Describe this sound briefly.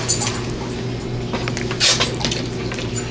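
Eating sounds at close range: chewing and lip-smacking, with many small clicks.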